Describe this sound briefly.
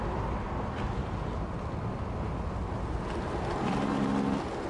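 Truck engine running steadily.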